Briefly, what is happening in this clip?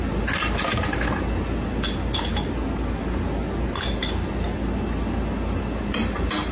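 A metal spoon clinking against a small glass jar and a plate while a topping is scooped onto toast.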